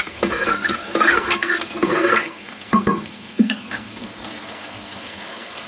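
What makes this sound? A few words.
stirring and frying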